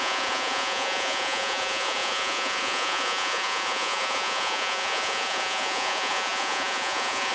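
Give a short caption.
Liectroux LL-305 robot vacuum cleaner running as it moves across a tiled floor: a steady whirring hiss of its suction motor with several steady whining tones.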